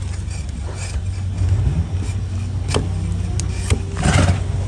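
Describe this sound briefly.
A flat hoof-paring blade cutting a donkey's hoof horn: irregular sharp cracks and scrapes as slices of horn are pared away, over a steady low hum.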